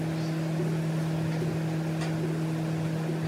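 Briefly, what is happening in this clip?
Pec deck (butterfly) chest machine in use.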